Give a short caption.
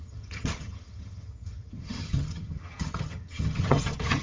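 Irregular knocks, clunks and scrapes of packaging and parts being handled while a new lawn scarifier is unpacked.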